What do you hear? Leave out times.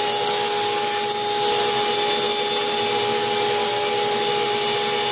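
Table saw running and ripping a long softwood board along the fence: a steady whine from the spinning blade over the noise of the blade cutting through the wood.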